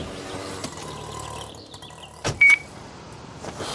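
Road traffic: cars and motorbikes running, with a sharp knock about two and a half seconds in followed by a short high beep.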